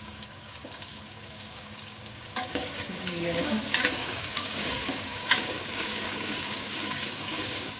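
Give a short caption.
Taro root (arbi) and potato pieces frying in oil in a large aluminium pot.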